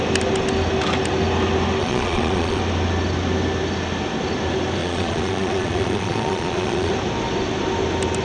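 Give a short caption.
A pair of EMD GP39-2 diesel locomotives with turbocharged 12-cylinder engines running steadily as the train approaches: a low, even engine drone.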